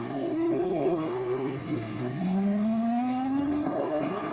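Pagani Zonda's Mercedes-AMG V12 accelerating hard, its pitch rising, dropping at an upshift about one and a half seconds in, then climbing again.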